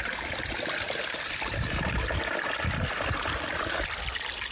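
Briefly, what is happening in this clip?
Rainwater runoff trickling and running along a dug drainage channel and over rocks into a pool, a steady watery hiss.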